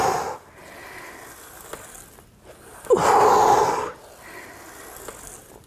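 A man breathing out hard twice, about three seconds apart, each a loud rush of breath lasting about a second. These are the forced exhales that go with pulling an ab wheel back in during rollouts.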